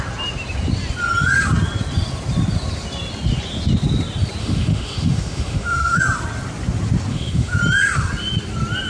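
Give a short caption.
Birds calling repeatedly.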